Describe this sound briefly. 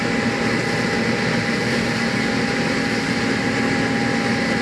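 John Deere 9780i CTS combine harvester running under load while harvesting rice: a loud, steady machine noise with constant high whining tones from the drives and threshing machinery.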